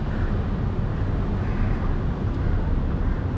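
Steady street traffic noise, a low rumble with no distinct events.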